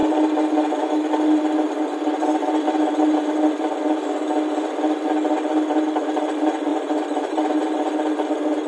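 Kawasaki 900 STS personal watercraft's three-cylinder two-stroke engine running steadily out of the water on a stand, smoke coming from its exhaust.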